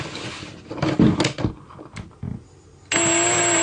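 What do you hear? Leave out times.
Milwaukee cordless drill spinning a LEGO Technic model of a Toyota 4A-GE engine: the drill motor's whine over the clatter of the plastic pistons, timing chain and gears.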